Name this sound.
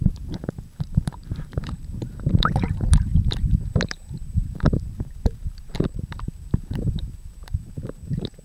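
water splashing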